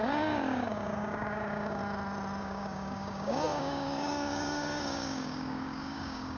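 Thunder Tiger ST1 RC truck running at a steady pitch, revved briefly twice, about half a second in and again about three and a half seconds in.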